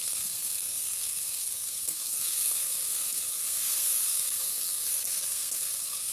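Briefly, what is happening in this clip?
Small prawns frying in hot oil in a steel kadai, just added: a loud, steady sizzle. A few sharp clicks come as a metal spatula stirs them against the pan.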